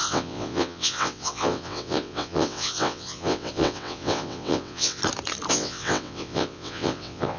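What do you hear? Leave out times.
Close-miked chewing of a crispy dish topped with flying fish roe.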